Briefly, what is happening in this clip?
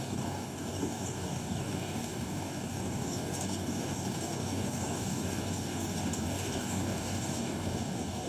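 Tractor-mounted Satnam mini combine harvester running steadily as it cuts mustard: a loud, dense, unbroken machine noise from the tractor engine and the harvester's working parts.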